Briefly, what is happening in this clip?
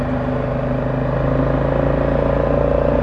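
Honda Africa Twin motorcycle engine running steadily under way.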